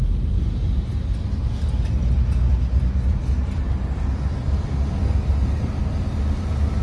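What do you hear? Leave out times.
Steady low rumble of engine and road noise inside the cabin of a moving car.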